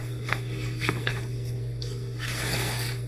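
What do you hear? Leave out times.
Paper rustling as a glossy magazine's pages are turned and spread open.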